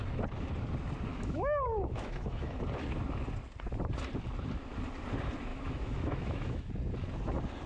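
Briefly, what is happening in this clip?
Wind rushing over the camera microphone of a mountain bike ride at speed, with a few knocks from the bike on the trail.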